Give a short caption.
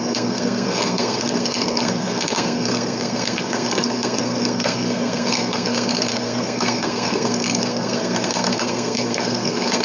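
Freshly file-sharpened ship auger bit boring into wood, its chips cutting and curling out with irregular small crackles and ticks.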